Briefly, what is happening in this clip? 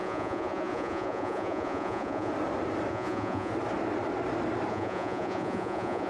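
Hawker Siddeley H5 subway car running through a tunnel, heard from inside the car: a loud, steady rumble of wheels on rail with a motor whine that slowly rises in pitch.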